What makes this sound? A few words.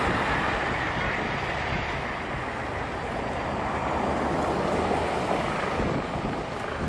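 fire truck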